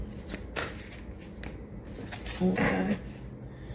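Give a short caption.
Handling sounds at a table: a few light taps and knocks.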